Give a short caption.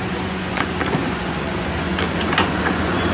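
A few scattered light clicks and taps of a motor rotor with its bearing being handled on a steel bench vise, over a steady low hum.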